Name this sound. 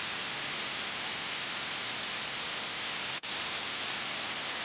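static noise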